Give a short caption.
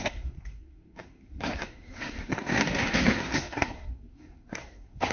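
Plastic DVD and Blu-ray cases clacking and knocking together while a woven plastic IKEA bag rustles as they are rummaged through, in irregular bursts with short pauses.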